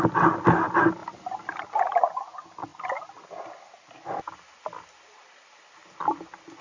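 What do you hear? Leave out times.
Underwater speargun shot.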